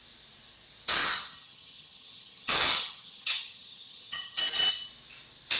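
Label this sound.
hammer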